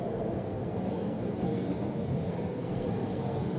19th street Bart station, downtown Oakland
19th street Bart station, downtown Oakland